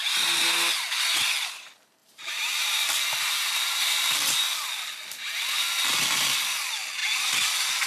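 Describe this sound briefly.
DeWalt 20-volt cordless pole saw running as it cuts overhead branches.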